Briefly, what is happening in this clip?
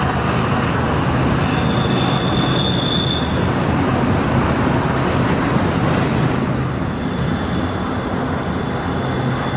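Freight train rolling past, a steady loud rumble and rattle of wheels on the rails.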